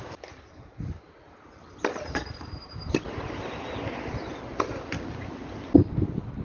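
Scattered knocks on an outdoor hard tennis court between points: a tennis ball being bounced and footsteps, with the sharpest knock about five and a half seconds in. Two short high squeaks come early on and midway.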